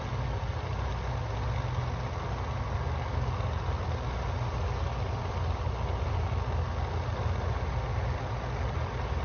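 Pro Modified drag car engine idling steadily at the starting line before a run: a low, even idle with no revving.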